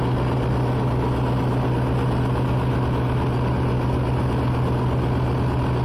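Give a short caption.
Diesel engine of a boom crane truck running at a steady, constant speed, powering the crane as it hoists a cut section of tree trunk; a loud, unchanging low hum.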